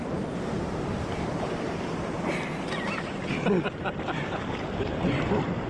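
Shallow sea surf washing steadily around, with wind buffeting the microphone.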